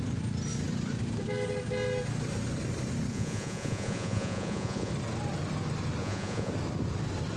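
Road traffic rumbling steadily, with one short vehicle horn toot about one and a half seconds in.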